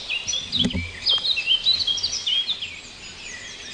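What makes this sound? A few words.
songbird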